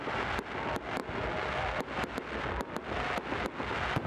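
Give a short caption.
Fireworks barrage.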